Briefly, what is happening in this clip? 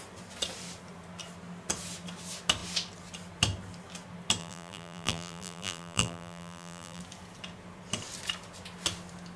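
Wooden rolling pin rolling out pastry dough on baking paper, with irregular light knocks and clicks as the pin is pushed back and forth, over a low steady hum.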